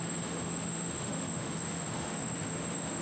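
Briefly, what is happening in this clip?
Steady insect drone, one thin high continuous tone over an even hiss, with a faint low hum underneath and a few faint ticks; no animal calls stand out.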